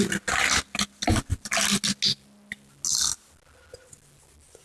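Popcorn being chewed up close: a run of short crunchy bites over the first two seconds, and one more crunch about three seconds in.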